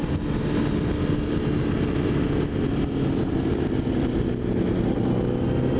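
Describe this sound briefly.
Motorcycle engine running at cruising speed, its pitch rising and falling gently with the throttle through the bends, under a steady rush of wind on the microphone.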